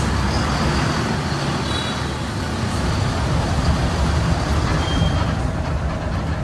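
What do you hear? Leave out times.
Inside a moving coach bus: steady engine and road noise, mostly a low rumble.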